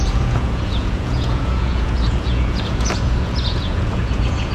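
Small birds chirping repeatedly over a steady low outdoor rumble.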